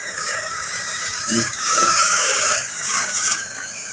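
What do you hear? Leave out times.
Remote-controlled mecanum-wheeled robot pushing a push sweeper over floor tiles. Its drive motors whine while the wheels and sweeper brushes scrape on the tiles, the sound swelling and easing several times as it moves.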